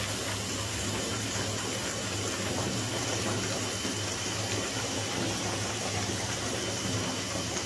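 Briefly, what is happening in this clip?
Steady rushing of bath water with a low hum.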